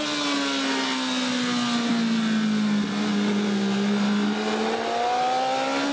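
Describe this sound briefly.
Honda CBR1000RR's inline-four engine at high revs under hard riding, its pitch climbing and falling repeatedly as the rider accelerates and rolls off through the bends.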